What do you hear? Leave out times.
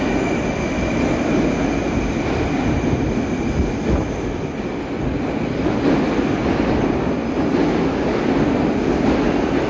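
Moscow metro train pulling out of the station along the platform, a steady rumble of wheels on rails as it gathers speed.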